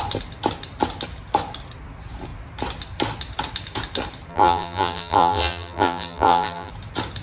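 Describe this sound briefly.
Cleaver chopping on a wooden cutting board.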